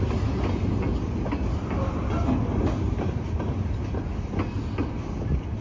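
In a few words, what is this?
freight train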